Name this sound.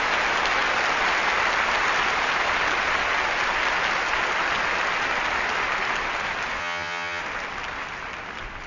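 applause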